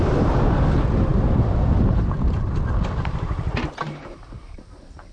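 Heavy wind buffeting on the microphone, a dense low rumble, which drops away suddenly about three and a half seconds in, leaving scattered light clicks and rustles.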